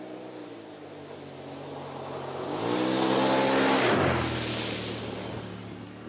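Polaris RZR 900XP's twin-cylinder engine revving up and down as the UTV is driven past, loudest about three to four seconds in with a rush of noise, then fading away.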